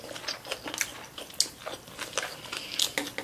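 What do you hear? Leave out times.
Close-up chewing and biting of sushi, with irregular crunching from the tough, crisp seaweed wrapper of a tobiko hand-roll cone and wet mouth clicks.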